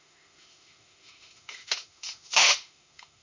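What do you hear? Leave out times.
Crisp snapping and cracking of a fresh banana trunk's sheaths being pried and peeled apart by hand: scattered sharp cracks.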